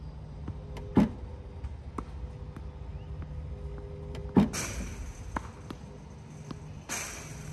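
Tennis Tutor ProLite battery ball machine firing tennis balls with its oscillator running. There are a few loud thumps a couple of seconds apart, some trailing into a short hiss, over a low motor hum, with fainter pops of balls off the racket and court.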